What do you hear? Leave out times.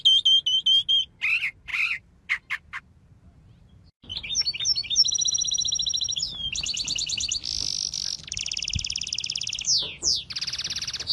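Three birds in turn. First a cockatiel whistles a short tune in clear, rising and falling phrases.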